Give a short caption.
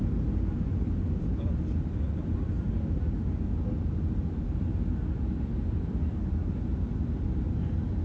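Jet airliner cabin noise on final approach: a steady low rumble of engines and airflow heard from inside the cabin.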